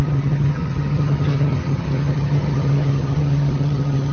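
2003 Chevy Suburban's V8 engine idling steadily.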